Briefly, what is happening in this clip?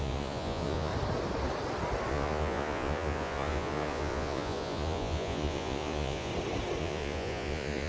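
Steady rushing of a large waterfall, mixed with wind rumbling on the microphone.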